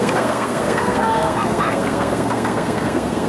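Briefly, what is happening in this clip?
Steady rushing noise, with several short high-pitched calls that glide up and down.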